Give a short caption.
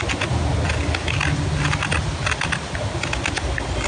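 Knife blade paring small cuts into a block of dry trembling aspen.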